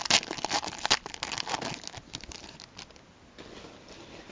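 A Panini Certified hockey card pack wrapper being torn open and crinkled by gloved hands, a dense crackling for about three and a half seconds, then a fainter rustling.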